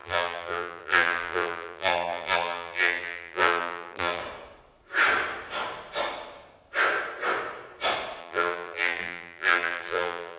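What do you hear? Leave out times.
Hands slapping the body in a fast, irregular series of sharp smacks, each ringing out in a reverberant hall.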